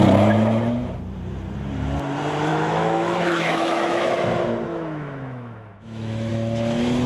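WaterCar Panther amphibious Jeep's rear-mounted Acura 3.7-litre V6 revving as it drives by, its pitch rising and falling over several takes that break off abruptly.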